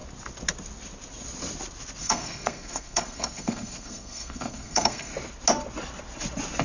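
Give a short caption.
Scattered clicks and taps of a screwdriver and gloved hands working on the metal hose clamps and intake pipe beside a VW T4 diesel's EGR valve, the engine off.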